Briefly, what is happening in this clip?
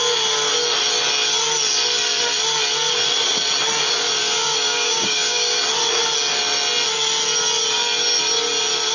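A combination woodworking machine's motor hums steadily while a wooden board is fed across it.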